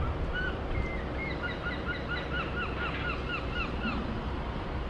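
A gull calling: a rapid series of short, falling notes, about four a second, for a couple of seconds, over a steady low rumble. A thump right at the start.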